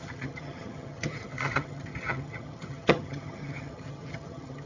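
A plastic colander handled and tipped over a plastic dehydrator tray, with soft rustling and small clicks as crumbled cooked ground beef is pushed out by hand, and one sharp plastic knock about three seconds in. A steady low hum runs underneath.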